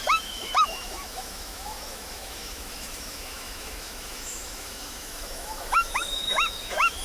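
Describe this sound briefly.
Wildlife ambience.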